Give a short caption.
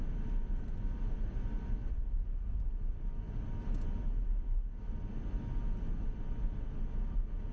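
Steady cabin rumble inside an Airbus A350-900 taxiing to the runway, with two faint steady whining tones over the low noise.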